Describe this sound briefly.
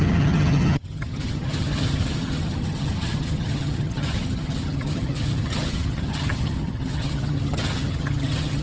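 A sailboat's engine running steadily as the boat motors in, with water washing along the hull.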